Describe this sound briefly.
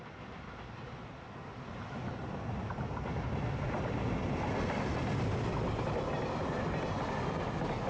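Container freight train hauled by a JR Freight EF510 electric locomotive passing.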